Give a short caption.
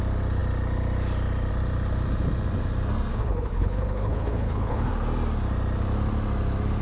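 BMW GS adventure motorcycle engine running on the move, its revs rising and falling through the ride.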